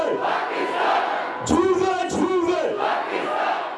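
Large crowd in the stands cheering and shouting a chant together in rising-and-falling phrases of three shouts, one phrase ending just after the start and another about two seconds in.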